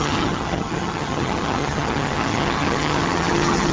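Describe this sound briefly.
NJ Transit NABI 40-SFW city bus idling at the kerb with a steady low drone.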